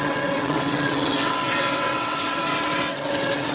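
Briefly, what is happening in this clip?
Woodworking machinery running with a steady hum of several tones.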